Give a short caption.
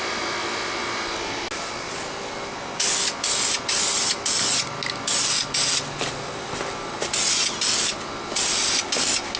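Aerosol can of Dupli-Color wheel paint spraying in many short bursts, one after another, as a base coat goes onto a masked wheel.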